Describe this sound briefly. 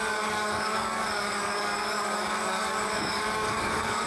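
DJI Phantom quadcopter's electric motors and propellers running steadily, heard from the drone's own camera. Several tones waver in pitch as the drone manoeuvres and descends.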